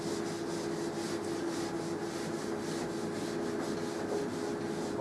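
A blackboard being wiped clean with an eraser: quick, repeated rubbing strokes across the chalk-covered board, over a steady low room hum.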